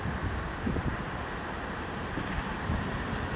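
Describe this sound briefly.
City street traffic noise.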